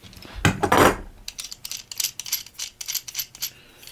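Small metal screw clamps clinking and rattling against each other as they are handled and opened up: one loud clack about a second in, then a run of light metallic ticks.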